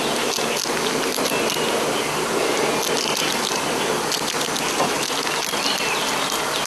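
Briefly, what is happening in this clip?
A pet rat crunching a Cheerio: faint, sharp little clicks in quick irregular clusters. Faint high chirping and a low steady hum sit behind.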